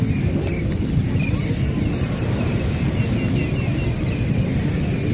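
Ocean surf washing on a beach with wind on the microphone: a steady, low rushing noise.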